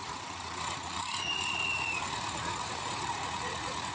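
Two diesel tractor engines, a Sonalika DI 55 and a Swaraj 744, running while hitched together for a tug-of-war. The engine noise gets louder about a second in, and a short high-pitched squeal comes at the same time.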